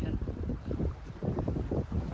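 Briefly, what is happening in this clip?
Wind buffeting the microphone: an uneven low rumble that gusts irregularly.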